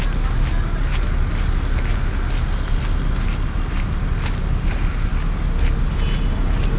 walking in the Park, Footsteps, Traffic Sound
25 July 2015, ~20:00